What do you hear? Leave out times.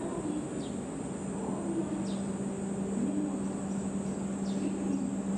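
Cicadas shrilling in a steady high drone.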